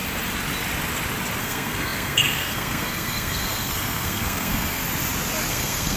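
Steady outdoor traffic noise from a nearby road, a continuous even hiss and rumble.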